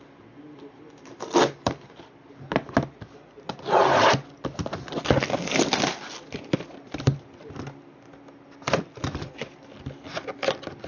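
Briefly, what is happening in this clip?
A cardboard trading-card box being handled and opened: a run of knocks, clicks and scrapes.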